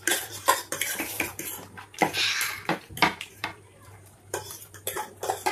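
Forks clinking and scraping against plates in quick, irregular strokes as two people hurry through plates of chow mein, with one longer scrape about two and a half seconds in.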